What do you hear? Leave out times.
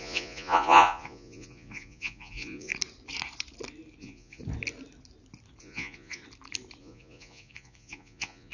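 Cat licking a Churu puree treat straight from its squeeze tube, up close: rapid, irregular little wet tongue clicks and lip smacks.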